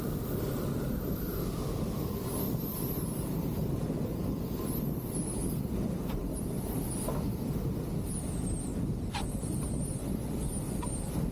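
Piper J3 Cub's 65-horsepower engine running through a crosswind wheel landing, mixed with heavy wind rush on a microphone mounted on the tail in the slipstream. The sound is a steady, dense rumble.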